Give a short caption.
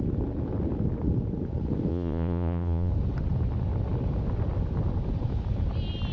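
Heavy wind buffeting the microphone as a parasail is towed low and fast over the sea, with the rush of wake water just below.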